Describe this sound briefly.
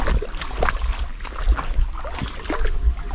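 Footsteps wading through a shallow, stony creek: irregular splashes of water and knocks of stones underfoot, over a steady low rumble on the microphone.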